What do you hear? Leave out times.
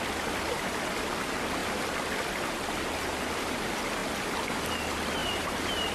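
Steady running-water noise.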